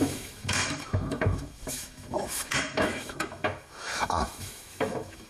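Doors of a wall-mounted wooden cabinet being opened and handled: a series of sharp wooden clacks and knocks, the loudest about a half and two and a half seconds in, with wood rubbing in between.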